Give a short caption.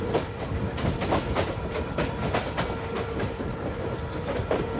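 Passenger train running at speed, its coach wheels clicking over rail joints and points with a steady rumble and hum beneath, heard from an open coach doorway.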